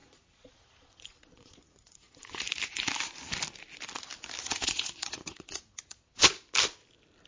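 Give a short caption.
Crackling and crinkling of a paper party blower handled at the lips close to the microphone.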